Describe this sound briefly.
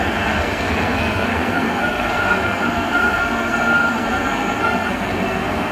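Passenger coaches of the Poorva Express rolling past at speed: a steady rumble of steel wheels on rail, with a few thin, high wheel squeals drawn across it.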